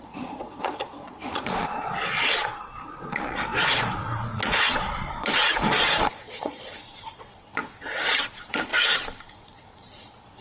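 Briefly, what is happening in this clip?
Woodworking at a bench: knocks and clicks of hand tools, a hand-cranked eggbeater drill boring into a wooden blank.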